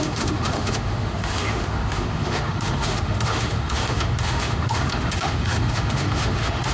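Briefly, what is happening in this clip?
Two metal spatulas chopping cookies into ice cream base and scraping across a frozen steel plate for Thai rolled ice cream.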